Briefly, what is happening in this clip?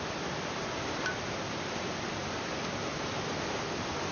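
Steady rush of a mountain valley stream.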